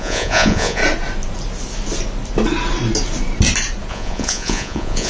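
A fork scraping and clinking against a plate as noodles are scooped up: scattered short clinks and scrapes, with a sharper knock about three seconds in.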